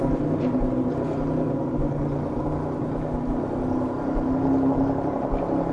:jaramanah: :street vendor III: - four